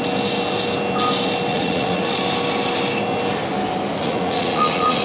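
Electrocautery pencil cutting through tissue in short bursts, a faint hiss switching on and off three times over the steady hum of operating-room equipment, with a few brief beeps.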